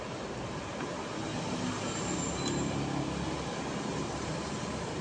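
Steady low rumble of motor-vehicle engine noise, growing a little louder with a faint hum from about two seconds in.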